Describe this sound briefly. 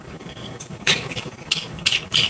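About a dozen faint, irregular metallic clicks and clinks as a solid-brass replica Apollo penlight is handled and closed up with fresh batteries inside.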